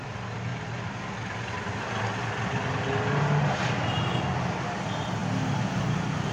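Steady low rumble with hiss, a constant background noise with no distinct events.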